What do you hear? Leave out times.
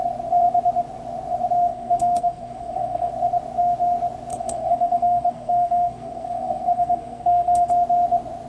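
A Morse code (CW) signal on the 20-metre amateur band, heard through the receiver as a tone of about 700 Hz keyed on and off in dots and dashes over faint band hiss.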